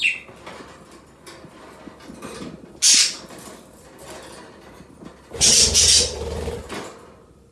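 Wire cage roof being lifted off with budgerigars perched on it: the wires rattle and scrape while the budgies flutter their wings, in two loud bursts about three seconds and six seconds in. A short falling chirp near the start.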